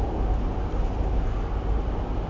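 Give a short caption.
Car driving along a road: a steady low rumble of tyres and engine that does not change.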